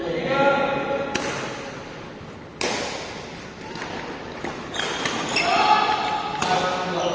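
Badminton rackets striking a shuttlecock in a rally, sharp cracks about every second and a half that ring on in a reverberant hall, with players' voices calling out between the shots.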